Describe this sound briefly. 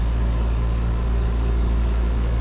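Single-engine light aircraft's piston engine and propeller running steadily, a constant drone heard inside the cabin.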